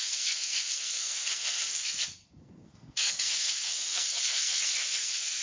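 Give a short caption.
Compressed air from an air-line blow gun blasting through a lawnmower carburettor. It comes as several long hissing bursts with short breaks between them, blowing the old fuel out.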